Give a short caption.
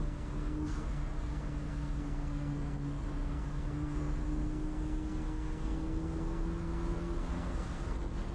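Engine and road noise of an E85-tuned 10th-generation Honda Civic heard from inside the cabin while driving at highway speed. The engine hum rises slowly and drops sharply a few times as the throttle changes, over a steady low tyre rumble.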